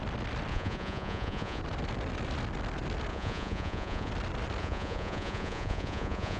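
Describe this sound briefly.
Motorcycle riding at speed: steady wind noise buffeting the microphone, with engine and road noise beneath.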